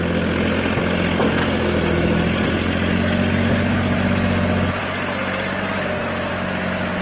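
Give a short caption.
Engine of a small WS200R backhoe loader running under work, its speed rising and falling several times as the machine digs and pushes soil.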